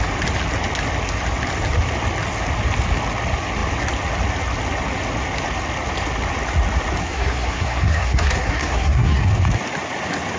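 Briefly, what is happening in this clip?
Wind buffeting the microphone in gusts over a steady outdoor hiss.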